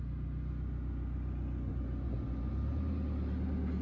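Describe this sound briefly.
Koenigsegg Gemera's V8 engine idling steadily.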